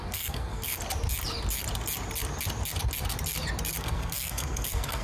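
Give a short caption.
Hand ratchet clicking as spark plugs are worked out of a Chevrolet Cruze's 1.4 L turbo four-cylinder.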